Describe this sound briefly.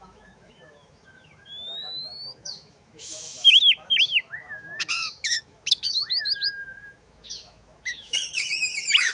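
Oriental magpie-robin singing vigorously in short phrases: quick runs of chirps, short whistles and a rising whistle, with brief pauses between phrases.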